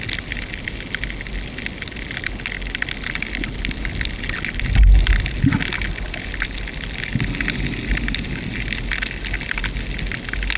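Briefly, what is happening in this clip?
Underwater sound heard through a camera housing over a reef in surge: a constant faint crackle of fine clicks.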